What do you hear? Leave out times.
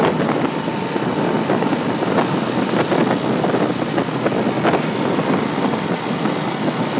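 Motorcycle riding along a paved road: steady engine and road noise mixed with wind rush on the microphone.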